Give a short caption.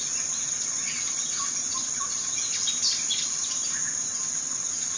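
Steady high-pitched chirring of crickets, unbroken throughout, with faint scattered clicks and chirps over it.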